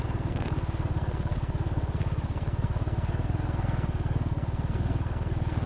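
Honda Pop 110i's small single-cylinder four-stroke engine running steadily at even revs while the bike is ridden through mud.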